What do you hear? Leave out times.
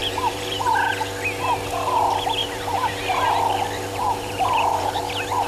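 Wild animal calls.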